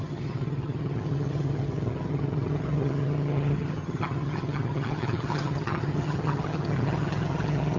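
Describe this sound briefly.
A small engine running steadily at an even speed.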